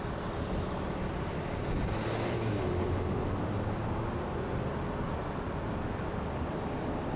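Road traffic: steady tyre and engine noise of cars driving past, with one vehicle's engine tone swelling and fading about one and a half to two and a half seconds in.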